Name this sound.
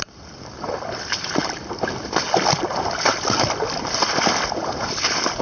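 footsteps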